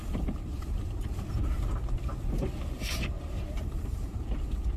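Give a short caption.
Four-by-four's engine running as it drives over a rough dirt track.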